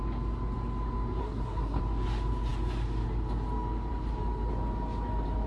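Inside an electric S-Bahn commuter train running at speed: a steady low rumble of wheels on track with a constant whine over it.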